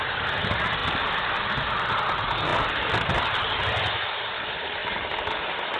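Model train running on its track, heard close from a camera riding aboard: a loud, steady rushing rumble of motor and wheels on rail that eases slightly about three and a half seconds in.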